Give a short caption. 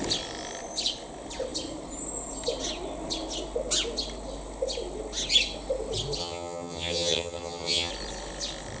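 Small birds chirping: short, high calls repeated many times over a faint, steady low background noise.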